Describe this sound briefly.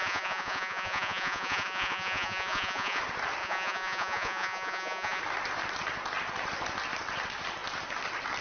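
Audience applauding.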